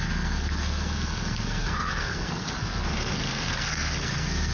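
Outdoor ambience: a steady low rumble on the microphone with a few short bird calls scattered through it.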